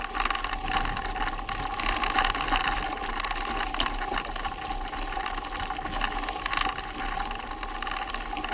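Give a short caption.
Mountain bikes rolling over a rough, grassy dirt track: a continuous rumble and rattle, with small knocks from bumps throughout, heard from a camera riding along on a following bike.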